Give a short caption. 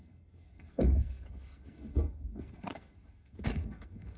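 Bags and gear being loaded into a car's open rear hatch: a series of knocks and thumps.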